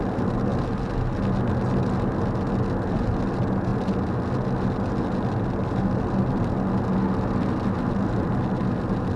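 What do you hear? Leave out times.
Steady in-cabin road noise of a car cruising at highway speed on a wet expressway: tyre noise on the wet surface with a constant low engine and drivetrain hum.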